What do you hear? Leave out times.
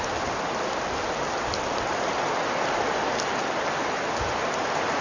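Soft, steady hiss of a background storm-ambience track, with faint scattered ticks.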